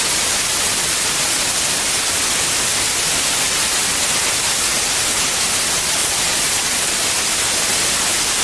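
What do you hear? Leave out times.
Steady white noise: an even, unchanging hiss, strongest in the treble.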